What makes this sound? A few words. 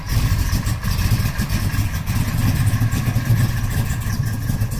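car engine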